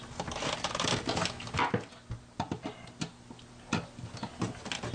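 Scattered small clicks and rustles of wires being worked into a GFCI electrical outlet by hand, with a sharper click about one and a half seconds in, over a faint steady hum.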